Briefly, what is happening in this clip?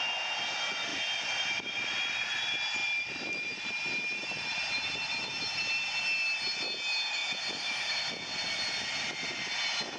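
Boeing KC-135 Stratotanker's turbofan engines running as it taxis.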